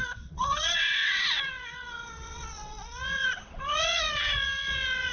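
A baby crying in a run of long, high-pitched wails, one after another.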